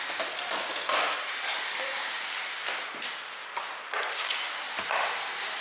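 Scattered knocks and clicks of hands handling wires and an aluminium-cased motor controller on a wooden workbench, the sharpest knock about a second in and several lighter ones later.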